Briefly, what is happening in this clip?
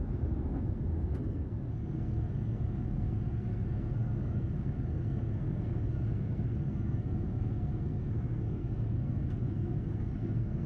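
Boeing 787-9's engines heard from inside the cabin as a steady, loud rumble with a faint steady whine.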